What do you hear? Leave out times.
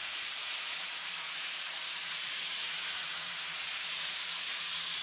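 Angle grinder with an abrasive disc grinding steel square tubing: a high, rushing grinding noise.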